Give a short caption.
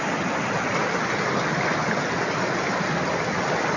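River rapids rushing over and around boulders: a steady rush of white water.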